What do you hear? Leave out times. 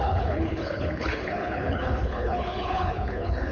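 Players' voices calling and chattering in a school gymnasium, with volleyballs thudding on the court floor.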